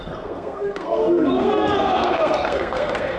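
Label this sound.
players shouting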